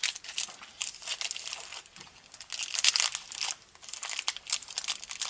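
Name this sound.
candy wrapper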